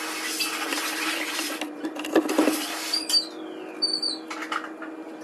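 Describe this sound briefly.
Enamelled copper magnet wire rustling, scraping and clicking irregularly as hands work loose coils of it into an electric motor's stator during rewinding, over a steady low hum.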